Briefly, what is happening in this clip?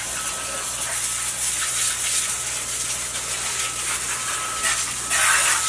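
Water jetting from a hand-held hose spray wand onto a scooter's engine and bodywork, rinsing off cleaner. It makes a steady hiss of spray that swells louder and splashier in several stretches as the jet hits the engine and panels.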